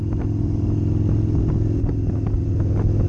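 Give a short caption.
Cruiser motorcycle engine running under way at road speed.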